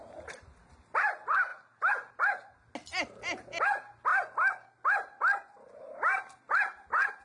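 A small dog barking over and over in short, sharp barks, about two a second, starting about half a second in, with a brief pause a little over halfway through.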